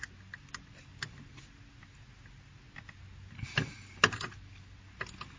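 Sparse, faint clicks and small taps of hand tools working the small Allen screws of an aluminum hood release handle, a few isolated ones early and a small cluster about three and a half seconds in.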